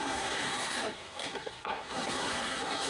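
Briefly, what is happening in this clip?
Drawknife shaving a wooden barrel stave clamped in a shaving horse: repeated scraping pulls as curled shavings peel off the wood, with occasional sharp clicks between strokes.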